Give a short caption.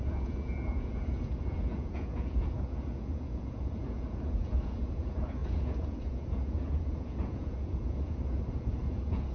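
Tsugaru Railway stove train running, heard from inside a coach.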